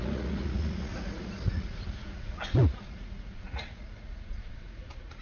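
Open microphone of an outdoor public-address system carrying a low steady hum, with one loud thump about two and a half seconds in and a few faint clicks near the end.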